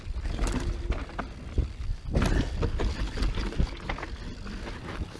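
Mountain bike running fast down a dirt trail, with heavy wind rumble on the microphone and repeated knocks and rattles from the bike as it hits bumps and lands off small drops. The noise eases near the end as the bike slows.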